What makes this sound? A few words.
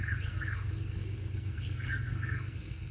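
animal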